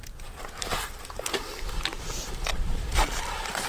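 Wind buffeting the microphone as a steady low rumble, with scattered clicks and scrapes of hikers' boots and trekking poles on sandstone rock.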